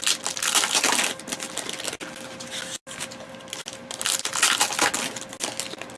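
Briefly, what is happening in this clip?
Foil trading-card pack wrapper crinkling and tearing in repeated bursts as it is opened and handled by hand, with a faint steady hum beneath.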